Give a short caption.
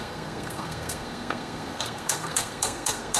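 Fine-mesh skimmer lifting scum out of a pot of lamb broth, the broth dripping and trickling back into the pot.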